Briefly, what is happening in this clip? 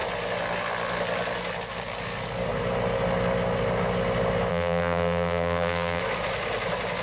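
A farm trash (chaff) cutter running with a steady mechanical hum and whirr.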